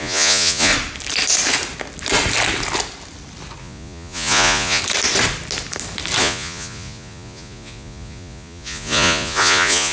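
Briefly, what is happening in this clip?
Hands squeezing and kneading sticky glitter slime full of foam beads, giving bursts of wet crackling, crinkling and squishing. It goes in handfuls.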